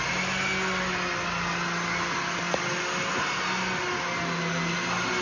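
Steady mechanical hum of a running motor, with a faint click near the middle.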